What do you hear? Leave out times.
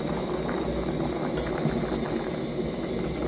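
Pot of kaeng liang, a Thai vegetable soup, boiling steadily, with a few faint pops from the bubbles.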